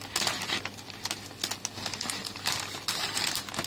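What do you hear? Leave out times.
Thin plastic LEGO polybag crinkling and rustling in bursts as it is handled and snipped open with scissors.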